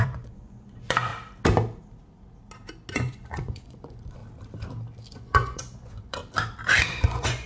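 Metal clicks and scrapes as the can opener hook of a Victorinox Swiss Army knife levers up the ring-pull tab of a tin can and the lid is torn off. A denser run of scraping and tearing comes near the end.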